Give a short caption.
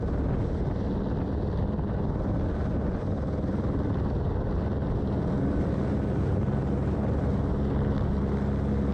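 Airbus H125 helicopter hovering with a powerline pole slung beneath it on a long line: main rotor and single turboshaft engine running loud and steady.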